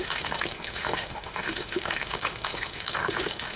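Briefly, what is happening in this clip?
Rainwater running off the eaves and falling in a steady trickling stream into a water-filled pot, splashing continuously and unevenly on the surface.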